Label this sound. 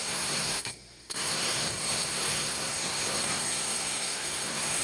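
bench grinder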